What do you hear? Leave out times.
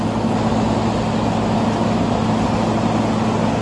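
Steady machine hum with a constant low drone, unchanging throughout.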